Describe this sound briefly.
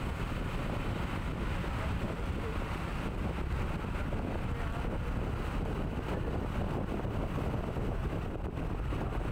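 Steady low rumble of wind on the microphone mixed with road-vehicle noise while travelling along a road.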